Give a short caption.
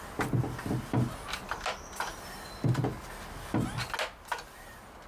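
FX Indy air rifle's built-in pump being worked by hand, refilling its onboard air reservoir: a series of clacks and knocks from the pump lever.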